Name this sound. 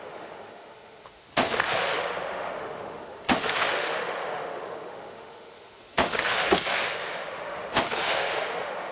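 gunshot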